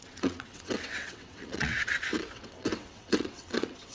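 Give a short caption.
Packed freezer frost being bitten and chewed close to the microphone.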